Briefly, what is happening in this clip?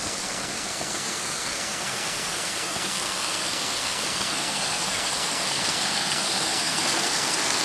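Small mountain stream running over rocks.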